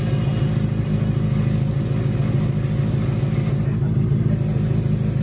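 Pressure washer running steadily while spraying a motorcycle, a constant deep motor-and-pump hum.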